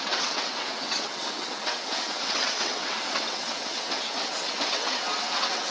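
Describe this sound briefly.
A train running over pointwork, its wheels clacking irregularly over the rail joints against a steady rushing noise.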